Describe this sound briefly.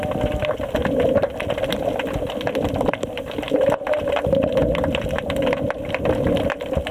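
Sea noise recorded under water: a muffled, steady hum with a dense crackle of tiny clicks throughout.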